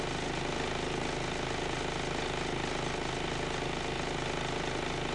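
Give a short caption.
The five-cylinder engine of a Scania L94UB city bus, idling steadily while the bus stands at a light, heard from inside the passenger cabin.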